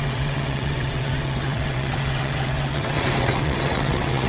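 Semi truck's diesel engine idling with a steady low hum, with a brief hiss about three seconds in.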